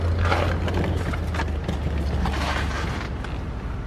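A 2008 Buick Lucerne's 4.6-litre Northstar V8 idling, a steady low hum. Over it come rustling and a few light knocks as someone climbs into the driver's seat through the open door.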